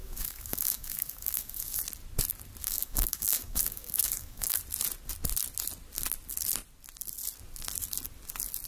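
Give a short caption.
Skewered marshmallows burning, crackling with many irregular sharp pops.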